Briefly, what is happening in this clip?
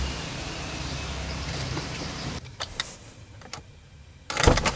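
Truck running with a steady low engine and road rumble, heard from inside the cab.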